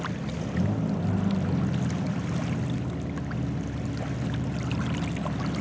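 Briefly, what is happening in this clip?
Mini jet boat's Kawasaki 550 two-stroke jet-ski engine running at low throttle at a distance, mixed with a hiss of water and wind.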